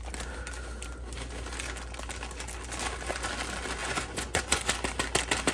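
Seasoning-mix packet crinkling and rustling as it is held and squeezed while half its contents are tipped out, with irregular crackles that grow denser and louder about two-thirds of the way through.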